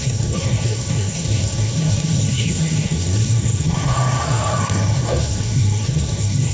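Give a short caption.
A steady low drone throughout.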